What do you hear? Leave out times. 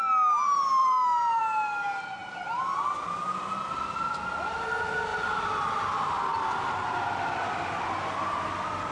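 Fire engine sirens wailing on an emergency run.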